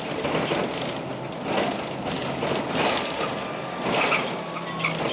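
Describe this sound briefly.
Cabin noise inside a Bogdan trolleybus on the move: a steady rumble of road noise.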